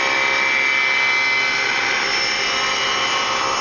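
SawStop table saw running with its blade ripping a board lengthwise along the fence: a steady machine whir with the sawing of the wood.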